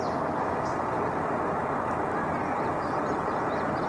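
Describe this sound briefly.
Small songbirds chirping in several short bouts of high calls over a steady hum of outdoor background noise.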